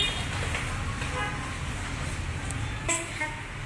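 Steady low rumble with a short, high-pitched toot at the very start and faint voices in the background.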